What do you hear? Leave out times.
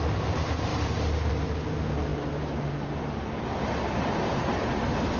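A WDP4D diesel locomotive's engine runs under load as it passes at speed.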